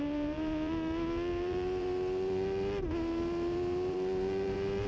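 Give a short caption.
2006 Honda CBR1000RR's inline-four engine at racing speed, climbing through the revs with quick upshifts.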